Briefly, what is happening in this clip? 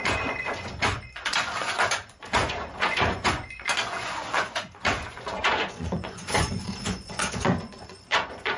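Wooden hand loom with a Jacquard machine in use, weaving linen damask: a steady run of wooden clacks and knocks as the loom works.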